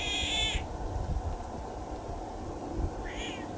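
Two high-pitched animal calls: the first held about three quarters of a second, the second shorter and dipping in pitch, over a low, steady background noise.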